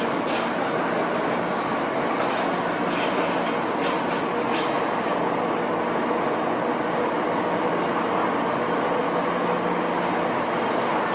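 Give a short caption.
Hong Kong MTR M-Train (car A205) running on the Kwun Tong line, heard from inside the driving cab: a steady rumble of wheels on rail with a constant low hum underneath.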